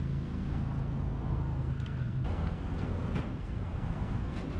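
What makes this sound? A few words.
traffic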